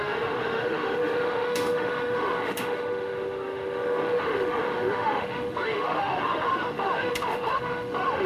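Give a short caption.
Galaxy CB radio receiving a busy channel: steady static hiss with garbled, unintelligible voices, steady whistling tones and warbling squeals from overlapping transmissions, and a few sharp clicks.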